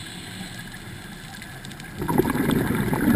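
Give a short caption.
Scuba diver breathing through a regulator underwater: a short inhale hiss.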